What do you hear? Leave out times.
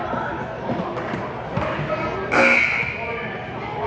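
Basketball bouncing on a hardwood gym court, with players' and spectators' voices throughout and the echo of a large gym.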